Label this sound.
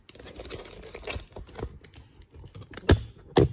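clicking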